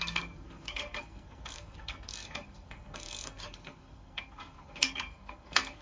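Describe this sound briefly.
Socket ratchet wrench clicking in runs with short pauses, as M12 bolts holding the engine-stand bracket to the engine are tightened.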